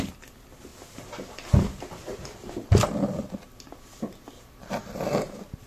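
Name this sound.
chewing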